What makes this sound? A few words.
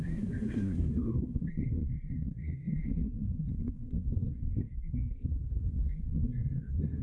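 birds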